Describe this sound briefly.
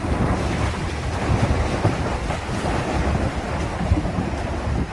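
Wind buffeting the microphone over the rush and splash of choppy water along the hulls of a Windrider 17 trimaran under sail, in uneven gusts.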